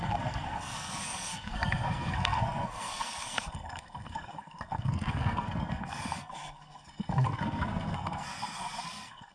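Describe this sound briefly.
Scuba regulator breathing underwater: a short hiss on each inhalation.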